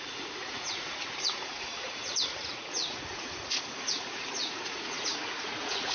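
A small bird calling repeatedly with short, high, quickly falling chirps at irregular intervals, over a steady rushing background noise. There are a couple of sharp clicks near the middle and near the end.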